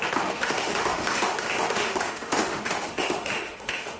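Audience clapping, the applause fading away near the end.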